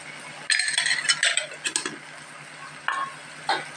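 Steel utensils clinking and scraping against a steel cooking pot as turmeric is tipped in and stirred into the wilted greens: a cluster of clinks about a second in, then two more near the end, over a low steady hum.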